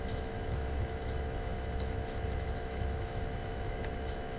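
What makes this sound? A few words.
computer clicks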